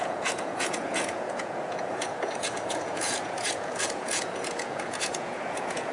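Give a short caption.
Hand ratchet clicking in irregular runs as bolts are loosened on a motorcycle handlebar mount clamp.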